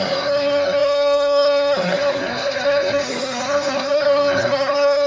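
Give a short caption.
Steady stadium crowd noise with a constant high droning tone running through it.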